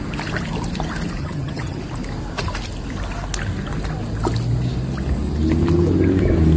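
Water sloshing and splashing with scattered small ticks as a crowded school of catfish thrashes at the surface. A low, steady engine hum comes in about five seconds in and grows louder.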